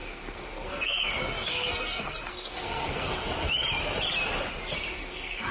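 Wild birds calling in woodland: short bursts of high chirps and quick falling whistles repeating every second or two, over a steady outdoor background hiss.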